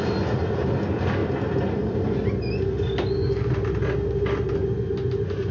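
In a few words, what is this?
rumble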